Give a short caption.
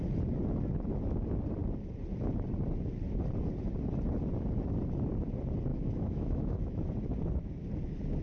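A 4x4 tourist vehicle driving fast on a dirt track: steady engine and road noise under heavy wind buffeting the microphone.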